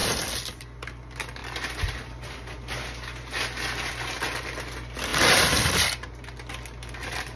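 Dry egg noodles poured from a plastic bag into a pot of boiling water: a loud rustling rush at the start and again about five seconds in, with scattered clicks of falling noodles and the bag between.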